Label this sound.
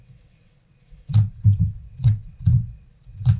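computer mouse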